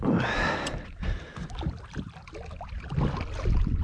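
Water splashing and sloshing in irregular bursts as a hooked greater amberjack thrashes at the surface against a boat's hull.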